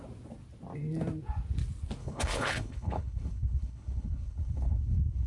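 Fabric seat-back organizer and its straps rustling and being handled as it is fitted over a pickup's headrest. There is a short, sharper rustle about two and a half seconds in, over a low rumble.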